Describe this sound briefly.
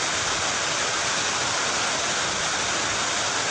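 A steady, even hiss of noise that does not change, with no other sounds standing out.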